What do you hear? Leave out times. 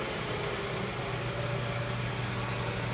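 Diesel farm tractor engines running steadily.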